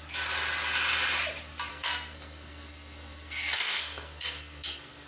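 Metal clinks and rattles of an exhaust header and its hardware being handled and fitted to the engine, with a louder clank about three and a half seconds in. A steady low hum runs underneath and stops about four and a half seconds in.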